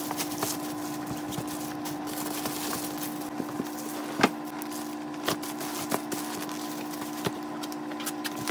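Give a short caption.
Plastic-wrapped items and fabric drawstring bags rustling and crinkling as they are handled and packed into a plastic storage tote, with scattered small knocks and clicks.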